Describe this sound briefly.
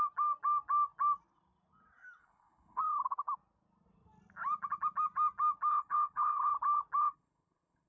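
Zebra dove (perkutut) cooing.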